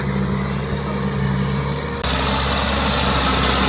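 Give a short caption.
Farm tractor's diesel engine running steadily under load as it works the muddy field, with a constant low hum.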